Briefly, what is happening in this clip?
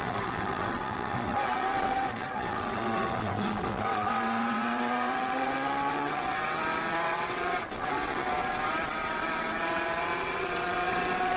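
Datsun 240Z race car's straight-six engine heard from inside the cockpit at racing speed.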